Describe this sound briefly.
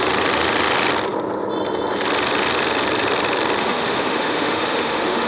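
Electric sewing machine running steadily as it stitches free-motion machine embroidery (kadai) on a suit fabric held in a hoop.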